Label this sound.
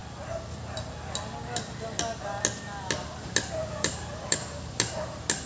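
wood chopping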